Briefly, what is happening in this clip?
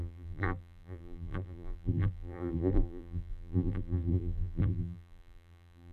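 Muffled underwater noise picked up by an action camera in a waterproof housing while spearfishing: low rumbling surges of water with scattered sharp clicks.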